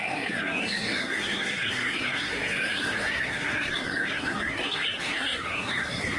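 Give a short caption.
Many caged white-rumped shamas (murai batu) singing at once: a dense, unbroken mix of overlapping whistles, chirps and rapid chattering phrases.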